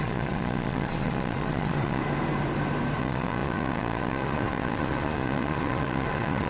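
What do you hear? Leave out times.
King Long coach idling, a steady low engine hum.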